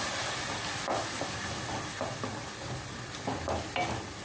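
Cauliflower and potato in masala sizzling as they fry in a metal kadai, stirred with a wooden spatula. Several sharp knocks of the spatula against the pan sound through the steady frying hiss.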